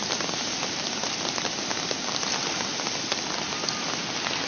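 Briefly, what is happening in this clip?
Heavy rain falling steadily, with scattered sharp drop taps close by, over the rush of a swollen flooding river.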